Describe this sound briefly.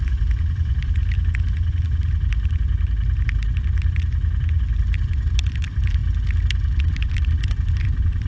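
ATV engine running steadily as the quad ploughs through a muddy, water-filled bog trail, a continuous heavy low rumble.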